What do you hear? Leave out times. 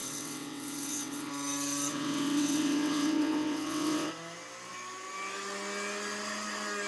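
Blender motor spinning an abrasive grinding disc as a homemade knife sharpener, running with a steady whine while a knife blade is held against the disc, giving a gritty grinding hiss that comes and goes.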